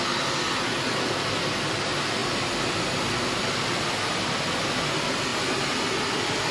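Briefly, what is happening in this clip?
Jet aircraft engines running: a steady, even rushing noise with no breaks.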